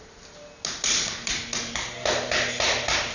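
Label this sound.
knocking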